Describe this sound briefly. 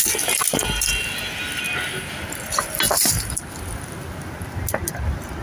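Footsteps crunching through dry grass and fallen leaves.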